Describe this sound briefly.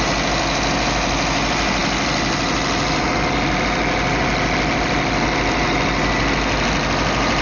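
Scania diesel engine of an auxiliary generator running steadily.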